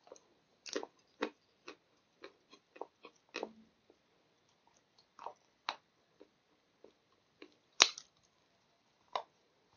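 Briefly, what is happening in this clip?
Close-up bites and chewing of a block of Aktobe edible chalk.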